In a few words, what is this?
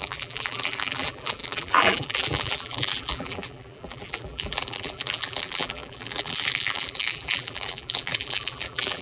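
foil wrapper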